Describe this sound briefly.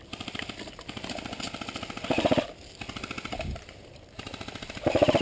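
Airsoft electric gun firing rapid full-auto bursts.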